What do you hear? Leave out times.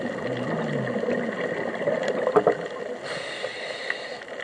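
Underwater sound on a scuba dive: a diver breathing through a regulator.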